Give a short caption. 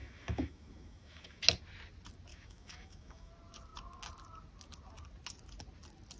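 Soft silicone molds being flexed and peeled off freshly cast charm pieces.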